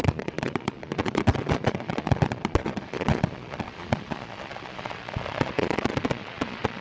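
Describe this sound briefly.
Japanese aerial firework shells fired as a rapid-fire star mine barrage: many booming bursts in quick succession, overlapping with a constant crackling and without a break.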